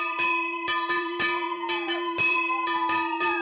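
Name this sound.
hand bell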